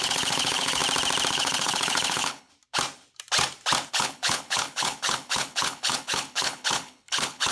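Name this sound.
airsoft gun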